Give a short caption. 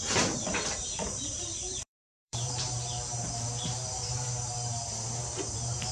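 Steady high-pitched chirring of insects.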